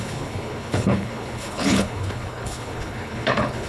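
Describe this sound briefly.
Plywood floor panels being set down and shifted on wooden floor framing: irregular wooden knocks and clatter.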